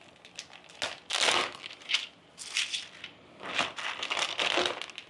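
Plastic packaging of sliced cheese crinkling and tearing as it is pulled open by hand, in short irregular bursts, the loudest about a second in.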